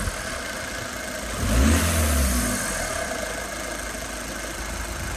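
VW Golf TDI 2.0 common-rail diesel engine idling, revved briefly about one and a half seconds in and then settling back to idle. The owner is chasing a rev-dependent noise from the gearbox side that he suspects is a failing dual-mass flywheel, throwout bearing or clutch.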